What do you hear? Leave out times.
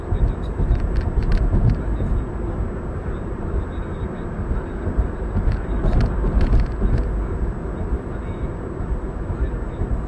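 Steady road noise inside a moving car: tyres on asphalt and engine rumble at highway speed, with scattered small clicks or rattles.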